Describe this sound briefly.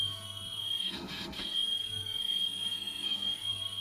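Ultrasonic sewing machine running with a steady high-pitched whine as it seals a strip of non-woven fabric fed between its rotary wheels.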